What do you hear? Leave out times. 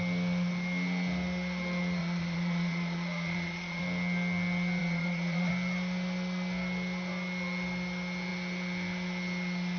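Handheld electric orbital sander running steadily as it sands the top of a wooden TV stand, preparing it for repainting.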